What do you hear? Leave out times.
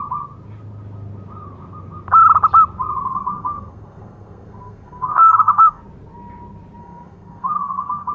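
Zebra dove (local perkutut) singing: phrases of rapid, rolling coos.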